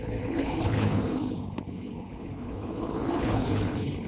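Small single-cylinder four-stroke clone engines of dirt-track racing karts running flat out and passing close by, one about a second in and another around three and a half seconds in, each swelling and falling away in pitch as it goes past. A single sharp click about two seconds in.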